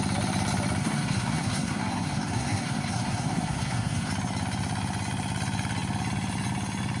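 Kubota kuliglig, a two-wheel hand tractor with a single-cylinder diesel engine, running steadily at an even speed.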